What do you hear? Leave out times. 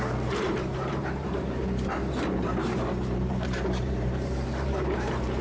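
Hydraulic excavator's diesel engine running steadily under hydraulic load, heard from inside the cab.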